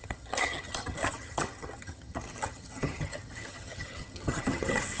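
Cardboard box being handled and its top flaps pulled open: irregular light taps, scrapes and rustles of cardboard.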